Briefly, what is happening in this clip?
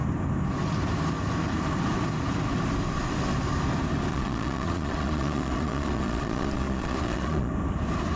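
Samosas deep-frying in a large iron kadai of hot oil: a steady, dense sizzle over a constant low rumble.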